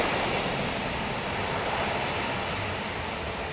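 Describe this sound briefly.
Wide-body twin-jet airliner's engines at takeoff thrust during the takeoff roll on a wet runway.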